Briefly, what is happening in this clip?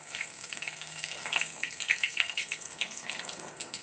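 Fennel seeds and a cinnamon stick frying in hot oil in a steel kadai, a soft sizzle with scattered pops and crackles.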